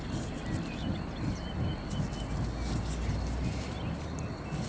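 Soft crinkling of a PVA bag being knotted by hand, over a low, unsteady wind rumble, with a bird chirping faintly several times about a third of the way in.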